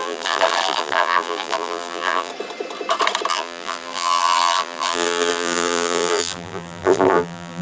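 Light clicks and taps of a thin galvanized sheet-metal cover being handled and fitted on a wooden workbench. About five seconds in, a steady rushing noise runs for roughly a second and a half.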